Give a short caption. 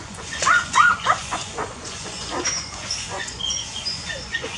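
Young puppies squeaking and whimpering while they suckle from their mother.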